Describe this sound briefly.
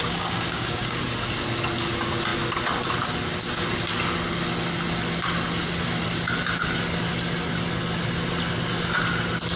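A K'NEX ball machine running: balls click and rattle along the plastic tracks and around a big funnel, with irregular sharp clacks over a steady motor hum.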